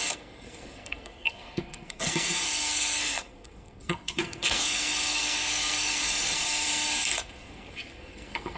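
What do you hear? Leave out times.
Power drill-driver backing out the screws of an electric scooter's folding mechanism: three runs of steady motor whine.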